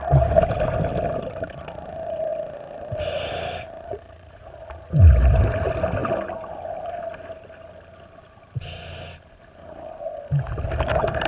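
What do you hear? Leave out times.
A diver breathing through a dive regulator underwater.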